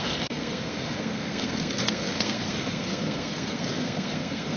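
Steady noise of water, with a brief break about half a second in.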